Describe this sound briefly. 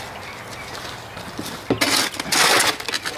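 A shovel digging in hard clay and rock.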